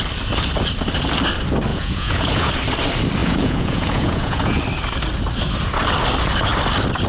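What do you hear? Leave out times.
Wind buffeting the microphone and knobbly tyres rumbling over a rough dirt trail on a fast downhill mountain bike run.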